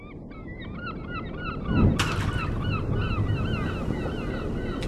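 A flock of birds, likely waterfowl, calling over and over in short, overlapping calls, fading in at the start. A thump and a sharp click come a little before the halfway point.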